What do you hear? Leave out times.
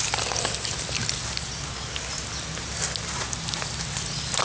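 Hands cleaning raw fish on a banana leaf: faint wet squelching and rustling of fish flesh.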